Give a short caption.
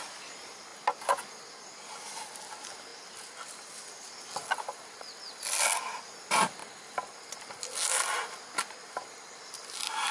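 Knife cutting green onion stalks on a wooden chopping board.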